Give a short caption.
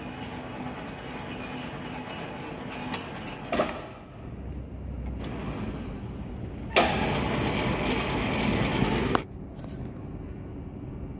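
Centre lathe running while an internal square thread is cut with a boring-bar threading tool: a steady mechanical drone with a faint hum and a few clicks.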